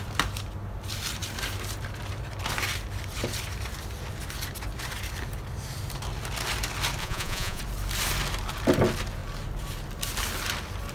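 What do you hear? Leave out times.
Large sheets of thin yellow printed covering paper for a balsa model kit being unfolded and handled, rustling and crinkling irregularly with a few louder crackles.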